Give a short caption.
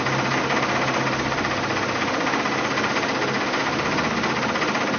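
A tour barge's motor running steadily under way: a low hum that wavers slightly in pitch, under a steady hiss.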